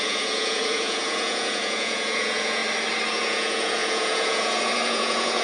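Radio-controlled Komatsu HD405 scale dump truck driving loaded with sand, its drive giving a steady motor sound at an even level.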